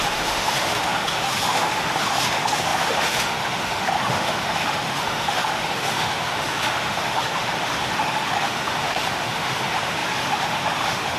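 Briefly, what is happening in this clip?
Small rocky forest stream trickling and running steadily over stones.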